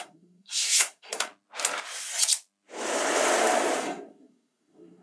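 Small magnetic balls being handled on a hard tabletop: a few short rubbing, scraping bursts as strips of balls are slid and pressed into place, then a longer, louder rubbing rattle of about a second and a half about two and a half seconds in, and a quieter one near the end.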